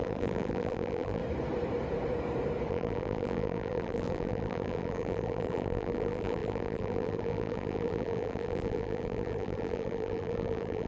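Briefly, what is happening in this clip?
An 81-717/714 metro train running, heard from inside the carriage.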